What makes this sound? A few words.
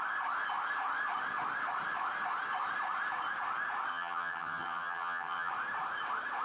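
siren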